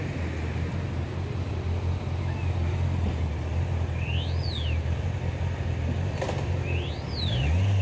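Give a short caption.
Road traffic.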